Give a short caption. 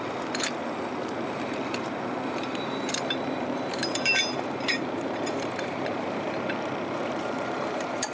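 Steady churning of a tugboat engine and river water, with metal chain links and iron rings clinking against each other and the logs as a jammed boom chain is worked loose from a floating log raft; the clinking comes in a few separate clicks.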